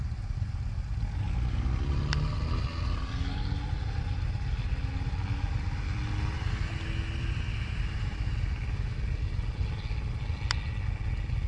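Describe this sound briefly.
Motorcycle engine idling with a steady low rumble.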